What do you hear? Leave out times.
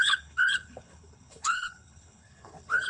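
Infant macaque crying: short, high squeaky calls that hook upward in pitch, coming in irregular groups with pauses between them.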